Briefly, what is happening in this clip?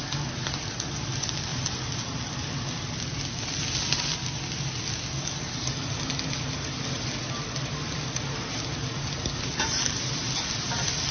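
Fried rice with beef sizzling steadily on a hot steel teppanyaki griddle, with metal spatulas scraping and tapping on the plate now and then as the rice is turned and scooped.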